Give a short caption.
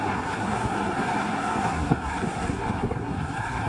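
TU2 narrow-gauge diesel locomotive's V12 diesel engine running steadily as the locomotive moves slowly along the track.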